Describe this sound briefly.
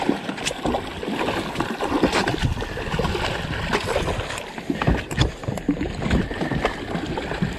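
A hooked longtom splashing and thrashing at the surface beside a small boat, with water lapping at the hull and wind on the microphone. Scattered short knocks and clicks come from handling the rod and gear.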